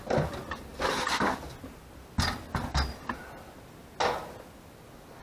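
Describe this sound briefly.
Sharp clicks, clinks and knocks, with short rustling noises between them, from handling the metal track and door-stop hardware of a sliding barn door.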